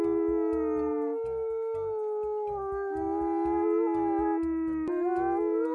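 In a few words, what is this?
canine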